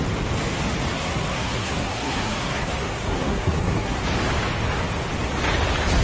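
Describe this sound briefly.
Thunderstorm over the ocean: steady rain and surf noise.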